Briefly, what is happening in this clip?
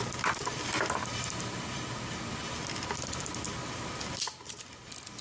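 Small screwdriver prying and scraping at the epoxy potting inside a small plastic camera housing: faint scattered clicks and scrapes.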